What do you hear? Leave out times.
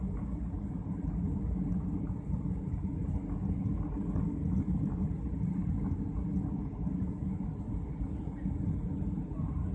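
Steady low rumble of a jet airliner's engines and airflow heard inside the passenger cabin during the descent to land.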